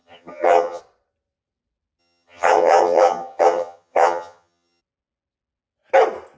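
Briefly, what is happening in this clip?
A brown Labrador-type dog barking loudly and repeatedly. The barks come in short quick runs of three to five.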